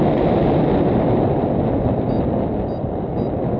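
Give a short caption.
Airflow from paraglider flight buffeting a foot-mounted GoPro Hero2.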